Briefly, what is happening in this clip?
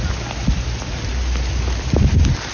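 Small hail pellets falling on the street and canal in dense fine ticking, with wind buffeting the microphone in a steady low rumble.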